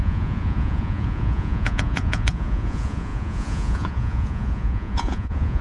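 Steady low rumble of road traffic, with a quick run of four sharp clicks about two seconds in and a couple more clicks near the end.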